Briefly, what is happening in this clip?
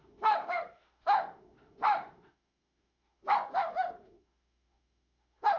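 A dog barks a dozen or so times, in single barks and quick pairs.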